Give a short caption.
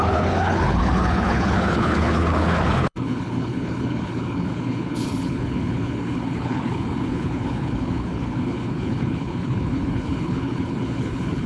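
A fire engine's siren wails over its engine as the engine approaches.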